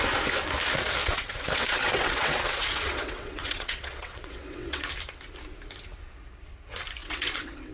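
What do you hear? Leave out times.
Packaging crinkling and tearing as a white package with strongly glued seams is pulled open to get at a diamond painting canvas.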